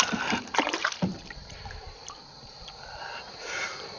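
Hooked black bass splashing and thrashing at the water's surface beside the boat as it is landed by hand: a quick run of splashes in the first second or so, then quieter water sounds.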